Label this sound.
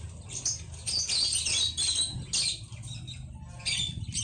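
parrot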